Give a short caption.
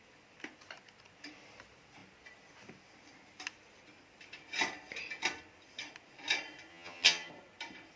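Metal clicks and light rattles of a Sanyo stand fan's chrome wire front guard being fitted and its rim clips snapped shut by hand. The clicks come at irregular times.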